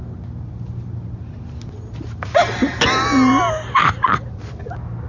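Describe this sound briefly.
A girl's strained vocalising as she hauls herself up a knotted rope.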